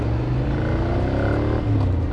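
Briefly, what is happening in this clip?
Ducati Monster 696's air-cooled L-twin engine accelerating away through the gears.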